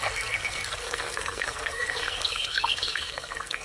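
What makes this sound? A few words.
water and birds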